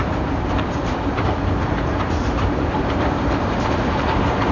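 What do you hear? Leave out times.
Escalator running: a steady mechanical hum and rumble with faint clicking from the moving steps.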